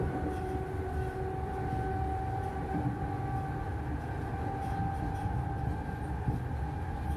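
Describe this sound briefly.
Berlin S-Bahn class 485 electric train running, heard on board: a heavy rumble of the running gear under a motor whine that climbs slowly and steadily in pitch as the train gathers speed, with a few knocks from the wheels over rail joints.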